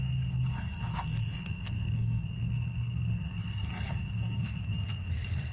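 Night ambience: a steady, high insect trill over a low steady hum. A few light clicks and rustles come from the compost bin being handled.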